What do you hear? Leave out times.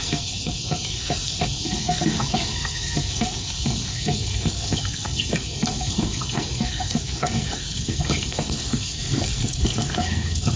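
Pink radiator coolant being poured from a 10-litre jug into a car's radiator while refilling it after a flush: a continuous pouring trickle with many small irregular gurgles.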